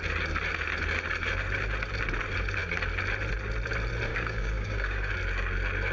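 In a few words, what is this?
go-kart engine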